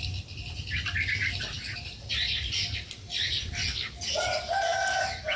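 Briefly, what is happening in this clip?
Aviary birds chirping busily and continuously.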